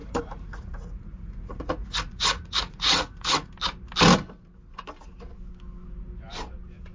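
Screwdriver turning the mounting screws of a new two-pole contactor into the heat pump's sheet-metal control panel: a run of short strokes, about three a second, growing louder and ending with the loudest a little past four seconds in. A steady low hum underneath.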